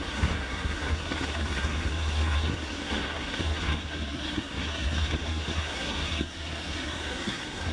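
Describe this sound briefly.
UH-60 Black Hawk helicopter hovering low overhead: loud, steady rotor and turbine noise.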